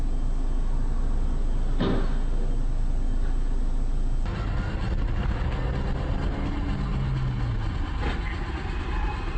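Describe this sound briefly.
Dash-cam audio from inside a car.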